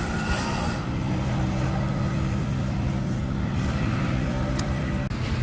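Light rubbing and crackle of masking tape being pressed down by hand over a metal VIN tag during the first second, over a steady low hum, with a small click near the end.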